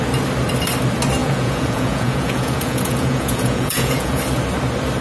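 Metal spatula clinking against a cast-iron skillet as beef patties are set into gravy: a few sharp clinks, the loudest about three and a half seconds in, over a steady low hum.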